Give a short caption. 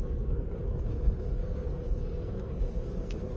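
Steady road and tyre rumble inside a moving Tesla's cabin, with a few heavier low swells from bumps or turns.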